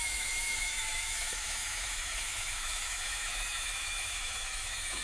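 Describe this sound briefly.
Hurricane Spin Duster's small battery-powered motor (four AA cells) whirring steadily as it spins the fluffy brush head over light bulbs.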